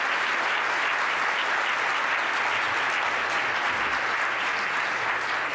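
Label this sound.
audience applause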